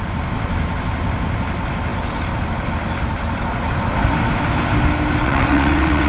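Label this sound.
truck engine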